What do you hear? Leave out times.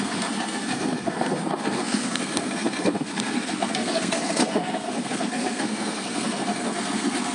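A motorboat's engine running steadily, heard from on board.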